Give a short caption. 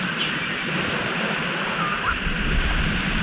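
A kangaroo feeds on leafy shrubs.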